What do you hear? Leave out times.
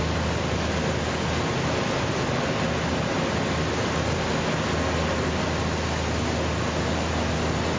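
Boat engine running steadily under way, a low hum under wind and water hiss.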